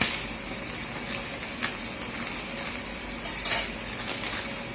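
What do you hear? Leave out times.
Plastic courier mailer bag being opened by hand: crinkling and rustling of the plastic, with scattered sharp crackles.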